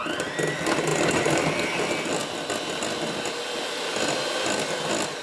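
Electric hand mixer switched on, its motor whine rising as it spins up and then running steadily as the beaters churn creamed butter, sugar and mashed banana in a glass bowl.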